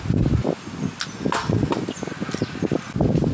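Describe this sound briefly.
Cleaver chopping raw turkey on a wooden tree-stump block.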